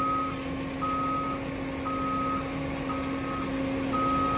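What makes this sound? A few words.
backup alarm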